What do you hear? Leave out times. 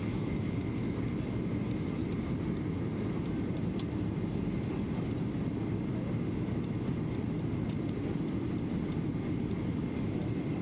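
Steady cabin noise inside a Boeing 737-800 on approach with its flaps extended: the loud rumble of its CFM56 engines and the air rushing over the fuselage, with a faint steady high whine above it.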